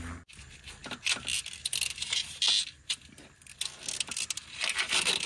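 Hands handling air lines and plastic hose loom on a semi truck's frame rail: scattered light scraping, rustling and clicking.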